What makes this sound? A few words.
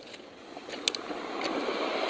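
ocean waves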